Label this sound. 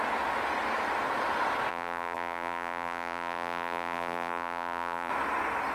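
road traffic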